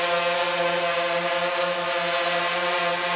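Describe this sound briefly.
DJI Phantom 3 Advanced quadcopter's propellers whining steadily overhead, a stack of several tones that shift slightly in pitch as it climbs and comes back down. The noise is a little stronger than usual because the drone is carrying the weight of a flashlight fitted to it.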